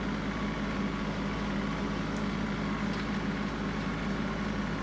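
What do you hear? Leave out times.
John Deere 3038E compact tractor's three-cylinder diesel engine running steadily at a constant speed, with no change in pitch or load.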